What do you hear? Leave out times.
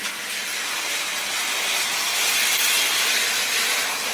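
Battery-powered Tomy Plarail 103 Series toy train running on plastic track: its small motor and gearbox whir with a rattling, clicking gear noise that grows louder and softer over the stretch.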